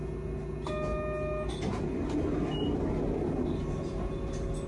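Hankai Tramway streetcar running on street track: a steady motor hum with wheel-on-rail rumble that swells for a couple of seconds mid-way. A short beep sounds about a second in.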